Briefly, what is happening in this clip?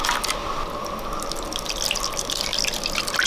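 Grated coconut squeezed by hand in water in a clay bowl, the coconut milk squishing and dripping.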